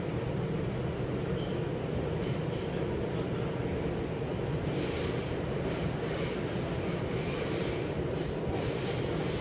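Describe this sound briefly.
Interior of an R142 subway car running at speed through the tunnel: a steady rumble of wheels on rail and running gear.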